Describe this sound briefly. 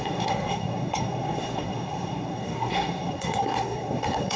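Keys of a desk calculator pressed in short irregular runs with pauses between them.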